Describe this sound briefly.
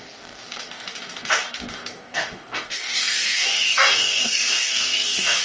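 Micro RC helicopter's small electric motor and rotors whining at a high pitch.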